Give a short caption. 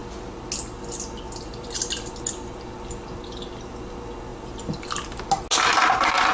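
Water poured in several splashing pours from a plastic bottle into a stainless steel bowl of seaweed noodles, with ice cubes dropping in and knocking against the steel between the pours.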